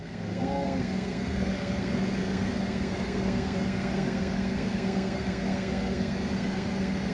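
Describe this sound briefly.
A click.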